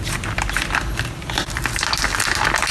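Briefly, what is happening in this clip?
Clear plastic zip-top freezer bag crinkling and crackling as hands press and smooth it flat to push the air out.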